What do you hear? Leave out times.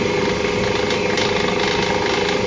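Small electric motor of a rotating display stand running steadily: a constant hum with faint, irregular ticking over it.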